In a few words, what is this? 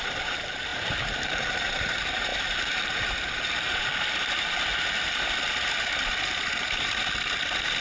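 surf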